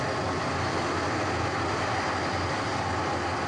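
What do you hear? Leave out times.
Aircraft engines running loud and steady.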